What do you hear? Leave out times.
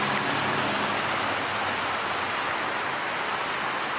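Fountain water splashing.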